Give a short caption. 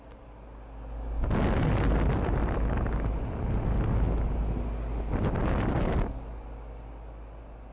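Goodman heat pump outdoor unit with a Copeland scroll compressor running in cooling mode, a steady hum.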